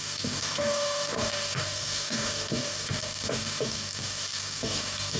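Chopped garlic sizzling in a little hot oil as it is browned. A wooden spatula stirs it and knocks against the pot about three times a second.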